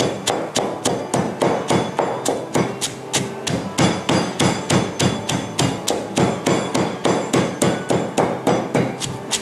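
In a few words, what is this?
mortar and pestle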